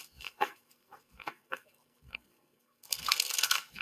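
A deck of oracle cards being handled and shuffled by hand: scattered soft taps and snaps, then about a second of dense shuffling about three seconds in.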